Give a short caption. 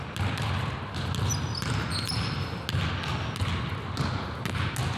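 A basketball being dribbled on a hardwood gym floor.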